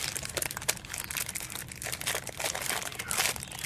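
Thin clear plastic bag crinkling as hands work a figure out of it, with a dense run of irregular crackles.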